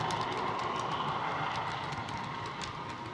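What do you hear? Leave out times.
Class 73 electro-diesel locomotive sound from a Legomanbiffo DCC sound decoder, playing through a model locomotive's small on-board speaker. It is loudest as the model passes and fades as it runs away.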